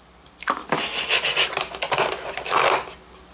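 A metal food tin scraping and rustling against its cardboard box as it is pulled out of its compartment, after one light click near the start.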